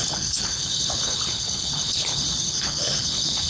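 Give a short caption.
Steady high-pitched chorus of night insects, with a few light clicks.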